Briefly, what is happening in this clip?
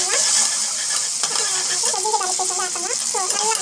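Chopped tomatoes and spices sizzling in hot oil in a pot, with a spoon stirring and clicking against the metal.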